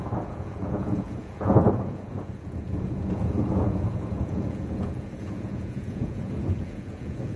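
Thunder: a sudden loud clap, a second loud crack about two seconds later, then a long low rumble that slowly fades.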